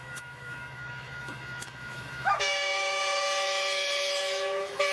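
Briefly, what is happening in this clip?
Metrolink locomotive air horn sounding two blasts at a grade crossing.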